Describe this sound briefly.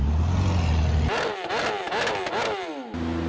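A supercar engine running with a steady low rumble.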